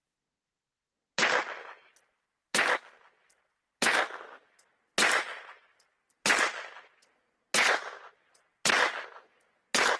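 Suppressed 9mm pistol, a Taurus G3 Tactical with a Rugged Obsidian 45 suppressor on a 9mm end cap, firing 115-grain Aguila rounds: nine shots at a steady pace of about one every 1.2 seconds, each a sharp report with a short fading tail.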